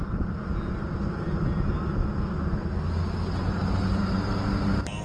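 Jeep driving at road speed, heard from inside the cabin: a steady low engine drone mixed with tyre and wind noise. The sound changes abruptly about four and a half seconds in.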